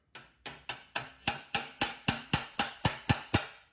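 Hammer blows on the end of a long steel threaded rod, about a dozen sharp ringing strikes at roughly four a second, driving a needle bearing out of the torsion tube of a 1974 VW Beetle ball-joint front beam.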